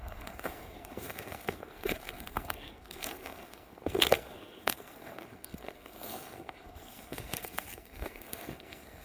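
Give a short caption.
Footsteps crunching through dry pine needles and twigs on a forest floor, with scattered small snaps and crackles.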